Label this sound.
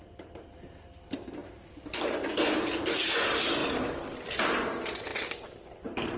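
sheet metal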